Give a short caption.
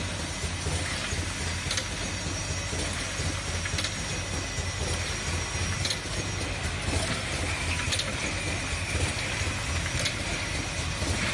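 Ointment filling machine running: a steady mechanical hum and hiss.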